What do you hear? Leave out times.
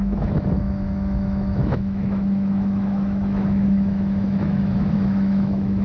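Mercury 60/40 outboard jet running at a steady high throttle, pushing a flat-bottom aluminum jon boat at about 26 mph, with wind on the microphone.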